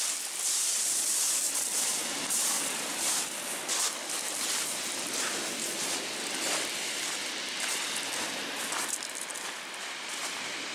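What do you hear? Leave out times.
Surf breaking and washing back over a shingle beach: a steady hiss full of small crackles from the rolling pebbles.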